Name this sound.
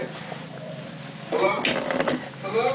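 child voice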